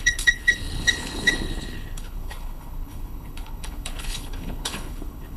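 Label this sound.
ratchet wrench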